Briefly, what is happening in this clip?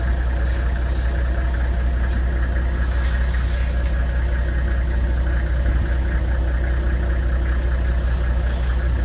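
Safari vehicle's engine idling steadily, a constant low hum.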